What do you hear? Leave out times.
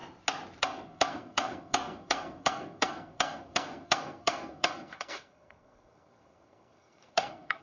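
Hand hammer driving a cold chisel into the edge of a hole in a steel plate, chipping the metal away.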